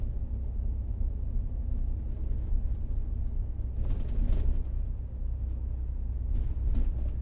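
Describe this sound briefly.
Steady low rumble of a bus driving at highway speed, heard from inside the cabin.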